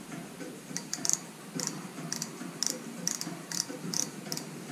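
An outside micrometer clicking lightly and irregularly, about a dozen short sharp clicks, starting about a second in. Its thimble is being turned down onto a crankshaft journal until it stops, for a journal-diameter measurement.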